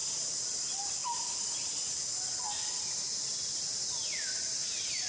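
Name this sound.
insects and birds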